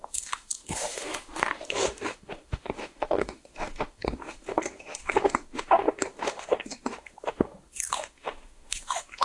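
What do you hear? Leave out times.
A person biting into and chewing a Baskin-Robbins injeolmi ice cream macaron, close to the microphone. Many short, sharp, irregular mouth clicks and chewing sounds.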